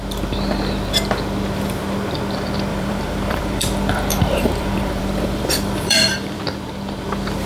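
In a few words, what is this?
spoon and bowl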